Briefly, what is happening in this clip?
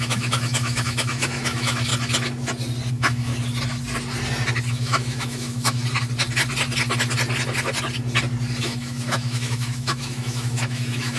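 Wooden craft stick stirring and scraping thick acrylic paint around a plastic cup.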